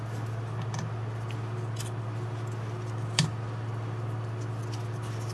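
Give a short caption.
Sparse faint clicks and light knocks of a cordless drill's greasy plastic gearbox parts being handled and fitted together.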